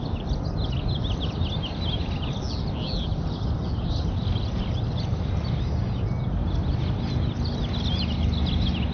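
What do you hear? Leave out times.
Many small birds chirping and calling, short high notes scattered throughout, over a steady low rumble.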